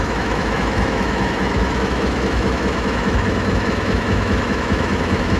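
Steady truck engine idling sound, an even rumble with fast knocking in the low end, for a homemade remote-control pickup truck standing still.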